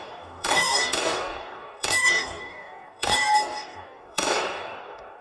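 Remington R1 Limited double-stack 1911 in .45 ACP fired seven times at an uneven pace. Each shot is followed by steel targets ringing and fading away.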